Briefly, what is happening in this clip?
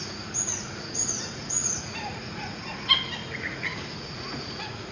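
Birds calling over a steady high insect drone.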